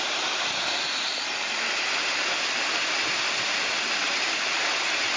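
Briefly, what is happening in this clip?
Waterfall pouring down a rock wall and splashing into a shallow pool: a steady rush of falling water.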